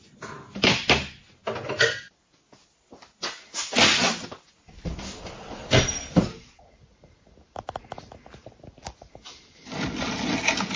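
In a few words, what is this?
welding arc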